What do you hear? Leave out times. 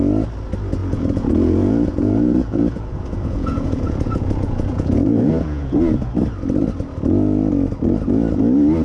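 Off-road dirt bike engine being ridden hard, revving up and dropping off over and over as the rider accelerates, shifts and backs off along a dirt trail.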